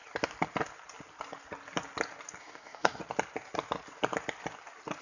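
Rain pattering: irregular sharp taps of heavy drops, several a second and uneven in strength, over a faint hiss of water.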